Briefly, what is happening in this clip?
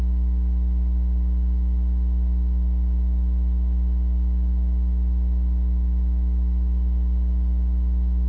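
Steady low electrical hum with a faint buzz of fixed higher tones above it, unchanging in level.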